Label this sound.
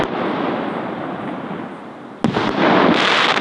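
firework cake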